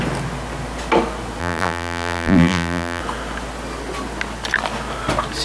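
KONE traction elevator answering a call: a few sharp clicks and knocks from its door and mechanism, the loudest about two seconds in, with lighter ticks near the end as the door opens.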